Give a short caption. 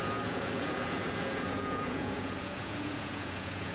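Diesel engine of a Komatsu PC 210 LC hydraulic excavator running steadily while it digs and loads gravel.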